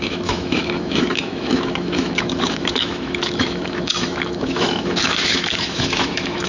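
Close-miked biting and chewing of Kit Kat Roasted Almond chocolate-coated wafer bars: a dense, irregular run of small crackly mouth clicks.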